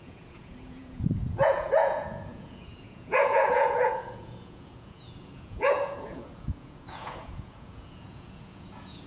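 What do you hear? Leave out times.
A dog barking over and over.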